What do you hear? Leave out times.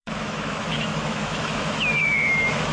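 Red-winged blackbird calling.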